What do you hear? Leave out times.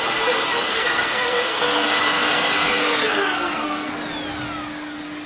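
Makita 18-volt cordless router running steadily.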